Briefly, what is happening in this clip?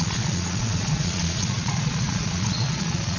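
Outdoor background: a steady low rumble and a constant high-pitched whine, with scattered faint clicks and rustles.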